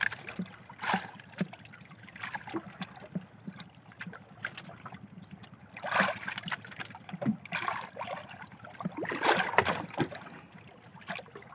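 Sea water lapping and slapping against a small outrigger boat, in irregular splashes.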